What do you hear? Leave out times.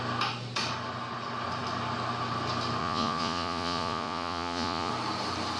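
Industrial ultrasonic parts-cleaning tank with agitation running: a steady electrical hum under the churning hiss of the cleaning water.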